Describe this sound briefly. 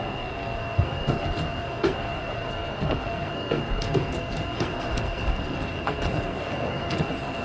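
Scattered clicks, knocks and scrapes of a metal tool working among glowing coals in a small homemade furnace while a big lump of molten rock is pulled out, with a few louder knocks. A steady high whine runs underneath.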